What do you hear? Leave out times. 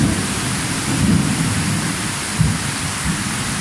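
Thunderstorm: steady rain hiss with rolling thunder.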